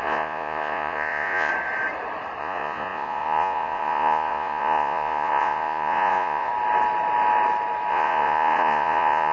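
Emergency Alert System test tones on an AM radio broadcast, heard through a portable radio's speaker over AM static hiss. The shrill data bursts of the EAS header end about one and a half seconds in. About a second later the two-tone attention signal starts, a steady dual tone held for about eight seconds.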